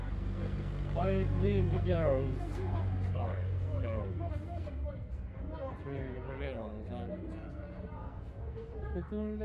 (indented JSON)
{
  "title": "Centre, Cork, Co. Cork, Ireland - The Sunken Hum Broadcast 26 - Cork Night Outside the Old Oak",
  "date": "2013-01-25 23:24:00",
  "description": "Standing outside of The Old Oak, a pub on Oliver Plunkett Street in Cork City. Catching tidbits of drunken chatter with a Zoom H4.",
  "latitude": "51.90",
  "longitude": "-8.47",
  "altitude": "9",
  "timezone": "Europe/Dublin"
}